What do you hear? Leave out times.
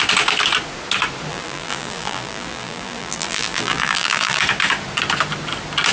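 Typing on a Scorpius M10TFL mechanical keyboard with red linear switches.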